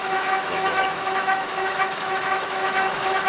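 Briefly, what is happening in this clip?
Clausing Colchester engine lathe running under power with its 3-jaw chuck spinning: a steady high whine from the geared headstock over a mechanical hiss.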